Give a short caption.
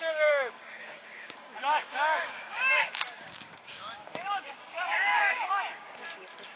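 Distant, unintelligible shouts and calls from youth soccer players and sideline spectators, coming in short bursts throughout, with a few sharp knocks of the ball being kicked on turf.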